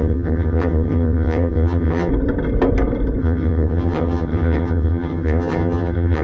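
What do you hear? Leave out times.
Bicycle ride heard through an action camera's sealed waterproof case.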